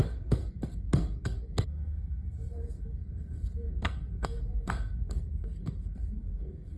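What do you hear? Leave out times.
Hands patting and pressing folded baguette dough on a stone countertop to knock out the large air bubbles: two runs of sharp pats.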